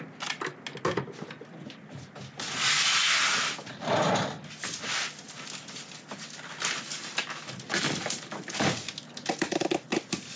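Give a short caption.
A cardboard shipping box being opened by hand: scattered clicks, knocks and crinkling of packing.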